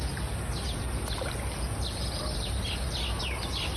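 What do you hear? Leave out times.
Outdoor ambience: birds chirping in many short, quick calls over a steady low rumble and a constant high hiss.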